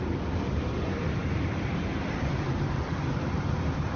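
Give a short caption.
Steady low drone of a light propeller plane's engine and propeller heard from inside the cabin, mixed with rushing air noise, holding level throughout during a low pass.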